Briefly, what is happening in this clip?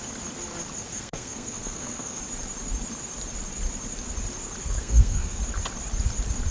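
Sambar stag moving through a mud wallow.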